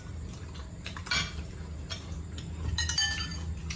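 Metal spoons clinking and tapping against glass bowls and plates while eating: small taps throughout, a sharp clink about a second in, and a quick run of ringing clinks near the end.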